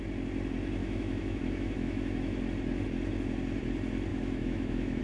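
A 1997 Suzuki GSX-R 600 SRAD's carbureted inline-four idles steadily with an even hum, its gummed-up carburetors freshly cleaned and the high idle just turned down.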